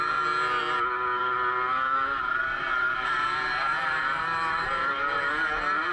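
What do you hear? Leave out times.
Off-road motorcycle engine running under throttle while the bike is ridden over dirt, its pitch rising and falling as the throttle is worked.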